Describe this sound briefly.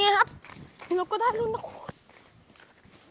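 Two loud, high-pitched shouts.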